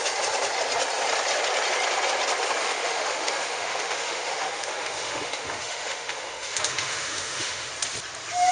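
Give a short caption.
Narrow-gauge Las49 steam locomotive whistle.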